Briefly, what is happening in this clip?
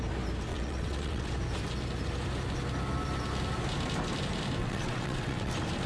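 Cummins LT10 straight-six diesel of a 1993 Leyland Olympian double-decker bus, heard from inside the lower deck: a steady engine note.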